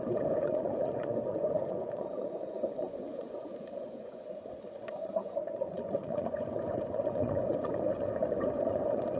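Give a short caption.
Underwater ambience heard from below the surface.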